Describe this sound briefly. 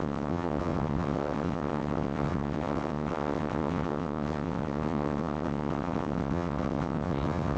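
Boat hull pushing through broken ice: a steady, dense crunching and grinding of ice against the hull, low and loud.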